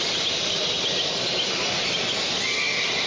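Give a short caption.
Many caged songbirds chirping and singing at once: a steady, dense chatter of high notes, as in a hall full of show birds.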